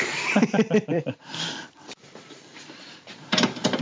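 A man's voice and laughter in the first second or so, then quieter handling sounds, with a few sharp clicks and knocks near the end.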